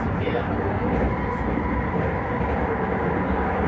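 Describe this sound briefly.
SkyTrain car running on its rails: a steady rumble of wheels and track noise with the whine of its linear induction motors.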